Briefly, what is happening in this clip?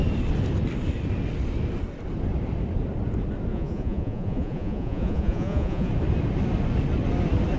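Airflow buffeting an action camera's microphone during tandem paragliding flight, a loud, steady rushing noise. A faint, wavering high whistle comes and goes above it.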